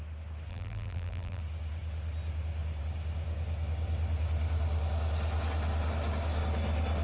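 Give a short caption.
Freight train passing close by, hauled by two diesel-electric locomotives, DE22063 and DE24279.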